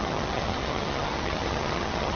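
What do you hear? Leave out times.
Steady rushing noise of airflow and engines inside an Airbus A300-600 airliner's cockpit in flight.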